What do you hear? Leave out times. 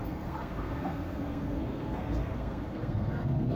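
Outdoor crowd chatter over a steady low rumble of vehicle engines.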